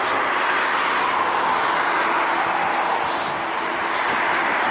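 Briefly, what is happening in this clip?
Steady rushing noise of riding a bicycle along a busy road.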